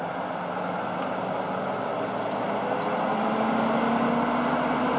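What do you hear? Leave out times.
Fendt 936 Vario tractor's six-cylinder diesel engine running under load while pulling an eight-furrow reversible plough through the soil.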